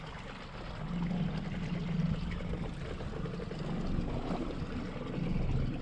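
Yamaha 115 outboard motor running slowly in gear, a steady low hum, with water washing against the hull.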